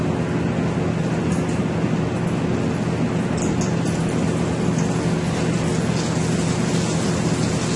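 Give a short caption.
Flour-dredged butterfish fillets sizzling in hot oil in a stainless steel skillet.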